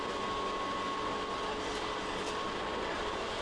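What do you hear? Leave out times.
Inside a Tobu 6050 series train car: a steady hum of the onboard equipment and ventilation, with a faint steady whine and a few faint ticks. There is no running rhythm, so the train is standing.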